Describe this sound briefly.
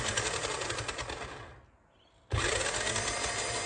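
Electric motor and gear drivetrain of a vintage Tamiya Ford F-150 Ranger XLT chassis running on a stand with the wheels spinning freely in a bench test.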